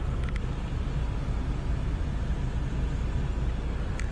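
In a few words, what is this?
van door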